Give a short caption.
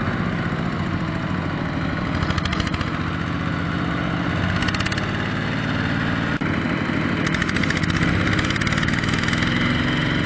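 Kubota RT120 walking tractor's single-cylinder diesel engine running under load as it pulls a loaded rice trailer through deep mud.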